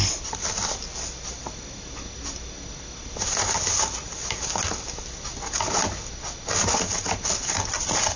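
Handling noise: a bump just after the start, then, from about three seconds in, a busy run of small irregular clicks, taps and rustles as small objects are moved about by hand.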